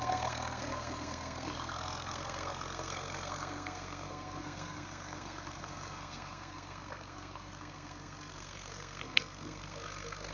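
Tractor engine running steadily under load while pulling a disc harrow, slowly growing fainter as it moves away. A single sharp click about nine seconds in.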